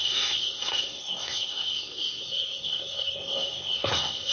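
Night insects chirping steadily in a fast even rhythm, with a few short knocks or rustles, the loudest near the end.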